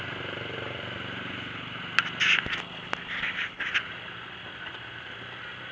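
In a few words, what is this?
UTV engine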